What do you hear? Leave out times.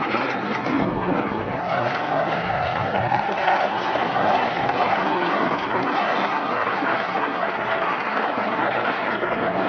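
Blue Angels F/A-18 Hornet fighter jets flying past, their jet engines making a loud, steady rushing noise that holds without a break.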